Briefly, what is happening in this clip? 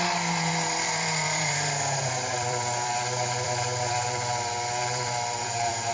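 Foredom flex-shaft rotary tool motor running at full speed of about 14,000 RPM.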